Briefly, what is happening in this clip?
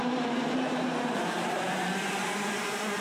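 Several racing go-kart engines running at high revs as a pack of karts goes by. Their overlapping notes keep rising and falling.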